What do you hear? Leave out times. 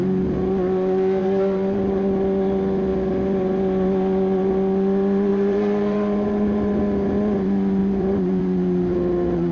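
Yamaha YZF-R6's inline-four engine through an aftermarket SC-Project exhaust, running at steady part throttle with its pitch drifting slowly up and down.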